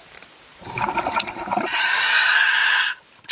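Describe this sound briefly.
Water splashing and bubbling around a scuba diver as they go under the river surface.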